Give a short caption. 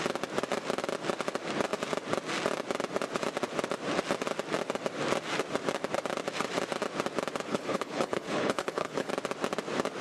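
Daylight fireworks display.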